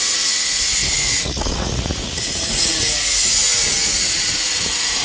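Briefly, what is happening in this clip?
Angle grinder with a metal-cutting disc cutting through a metal bar: a loud hiss of the disc on metal over the motor's whine, whose pitch slides down and back up as the pressure changes. The cut eases off briefly a few times.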